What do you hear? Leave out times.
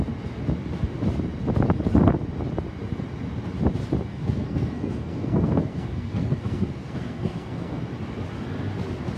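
Long freight train of covered hopper wagons rolling past, its wheels clattering over rail joints with irregular sharp clanks over a steady rumble.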